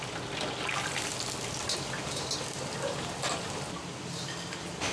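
Chicken pieces deep-frying in a fryer of hot oil: a steady bubbling sizzle, broken by several sharp metal clinks as a metal tool and a perforated wok strainer knock against the fryer and wok while the pieces are turned and lifted out.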